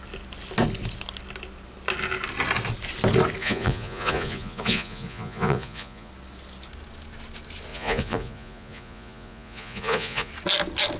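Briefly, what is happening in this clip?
Rusty screws being driven out of cast-iron brackets on an old wooden board: scraping and rubbing of metal on wood.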